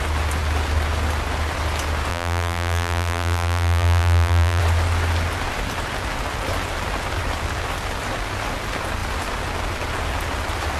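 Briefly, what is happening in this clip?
Steady rain falling, with many single drops pattering throughout.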